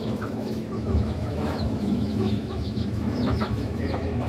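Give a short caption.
Birds calling: a steady stream of quick, high chirps.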